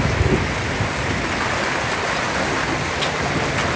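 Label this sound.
rain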